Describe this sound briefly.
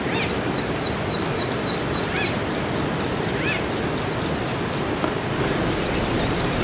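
Natural outdoor ambience.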